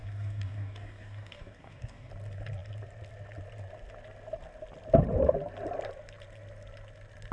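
Underwater sound picked up by a camera in its waterproof housing: a steady low hum with scattered faint clicks. About five seconds in comes a loud rush of bubbles lasting about a second.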